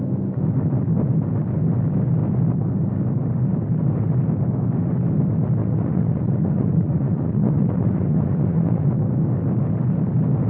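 Continuous heavy rumble of bomb explosions on an old film soundtrack, thickening and growing louder about half a second in, then holding steady.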